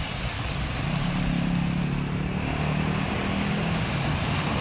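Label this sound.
scooter engine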